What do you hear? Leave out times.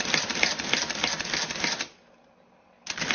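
Precisa 160-12 electro-mechanical adding machine, running without its case, its motor-driven mechanism cycling in repeated bursts as keys are pressed.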